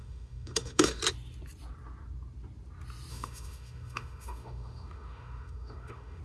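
Handling noises: a quick cluster of knocks and scrapes about a second in, then a few scattered light clicks, over a steady low rumble.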